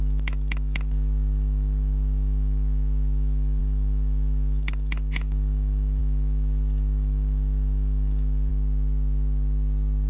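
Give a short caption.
Computer mouse clicks, some single and some in quick runs of three, over a steady low electrical hum.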